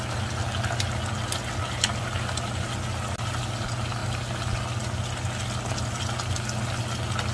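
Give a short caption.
Garlic slices frying gently in olive oil in a pan: a soft sizzle with scattered pops over a steady low hum.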